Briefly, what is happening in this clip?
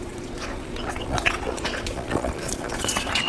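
Close-miked chewing and lip-smacking of a person eating curry and rice, with irregular wet clicks and squishes as fingers mix rice into the curry.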